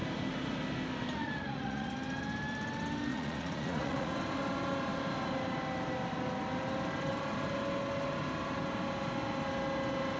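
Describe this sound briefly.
Forklift's 318 V8 gas engine running with a whining tone on top, its pitch falling and rising several times as engine speed changes while the hydraulic boom is lowered and retracted.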